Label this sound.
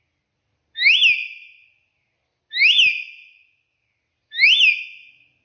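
lory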